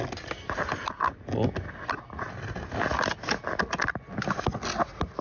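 Hacksaw blade scraping and clicking against metal in short, irregular strokes as it starts cutting through a car's air-con condenser pipe.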